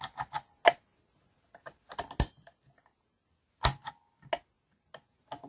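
Scattered sharp metallic clicks and ticks of a foil-wrapped impressioning key being rocked and turned in a brass padlock's keyway, in irregular clusters with short silences between.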